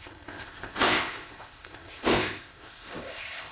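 A large corrugated cardboard box being opened with a knife, its flaps cut and pushed back: four separate scraping, thudding bursts of cardboard, the two in the middle the loudest.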